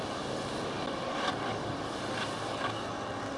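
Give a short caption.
Diesel engine of a John Deere 2454D tracked log loader running steadily while its grapple handles logs, with high whining at times and logs knocking.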